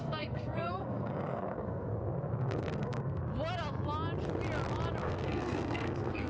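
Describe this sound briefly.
Blue Origin New Shepard rocket's BE-3 engine at liftoff, a loud, dense, steady rushing roar.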